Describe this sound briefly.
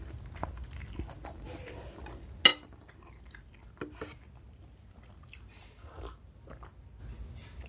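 Close-up eating sounds of a bowl of bakso with noodles: a metal spoon clinking against the bowl, noodles and broth slurped and chewed, with sharp clicks scattered throughout.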